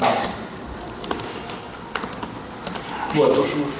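Typing on a computer keyboard: scattered, irregular key clicks as a line of code is entered.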